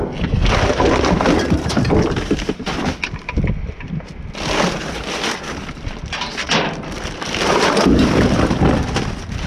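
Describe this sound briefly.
Rummaging through a bin of discarded household items.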